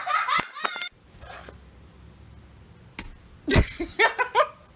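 A child giggling and laughing, cut off about a second in. Later comes a sharp click, then a thump and a few short, rising bursts of voice.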